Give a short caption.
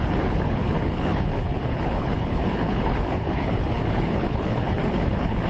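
Bautek Skycruiser microlight trike's engine and propeller running steadily in flight, mixed with the rush of airflow over the microphone.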